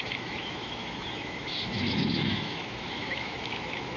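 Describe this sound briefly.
Outdoor watering-hole ambience: a steady chorus of small wildlife chirping and trilling, with some rapid, evenly pulsed trills.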